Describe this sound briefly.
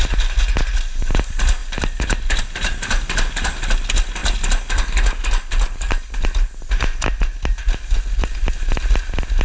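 Toboggan sled running down a steel summer toboggan trough: a steady low rumble with dense rattling knocks as the sled jolts along the metal channel.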